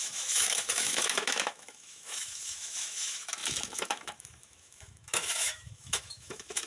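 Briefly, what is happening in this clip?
Shovel scraping into sand and gravel and tipping it onto a wire-mesh sieve, with stones clinking and sand hissing through the mesh over a wheelbarrow.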